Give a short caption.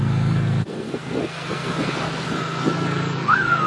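BMW E46 M3's S54 straight-six running at low revs as the car rolls slowly.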